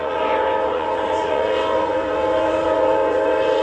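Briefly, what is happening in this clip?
An approaching Amtrak passenger locomotive's air horn sounding one long, steady multi-note chord.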